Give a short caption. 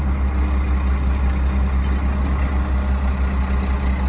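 Diesel engines of an excavator and a dump truck running steadily while the excavator loads ash logs into the truck's metal dump body.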